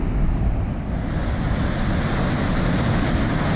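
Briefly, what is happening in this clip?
Floodwater rushing over a concrete spillway and churning in a whirlpool, a steady loud rushing, with wind buffeting the microphone.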